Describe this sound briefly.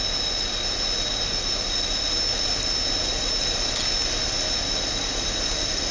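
CSX freight train's lead diesel locomotives working hard up a grade, growing steadily louder as they approach, with a steady high-pitched squeal over the engine rumble.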